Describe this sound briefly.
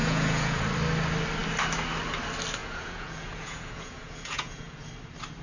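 Butcher's knife cutting rib bones out of a beef chest piece on a wooden chopping block.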